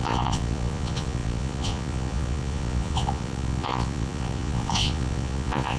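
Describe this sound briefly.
About a dozen faint, short clicks and taps at irregular intervals: small lock pins and springs being set one by one into the slots of a parts tray.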